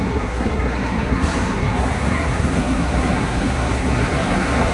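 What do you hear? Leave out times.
NCTD Coaster commuter train standing at the platform with its engine running: a steady low rumble that grows a little louder.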